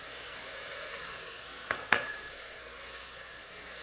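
Balsamic vinegar sizzling in a hot stainless steel sauté pan of sliced bell peppers and onion, a steady hiss. About two seconds in, two sharp clinks against the pan, the second ringing briefly.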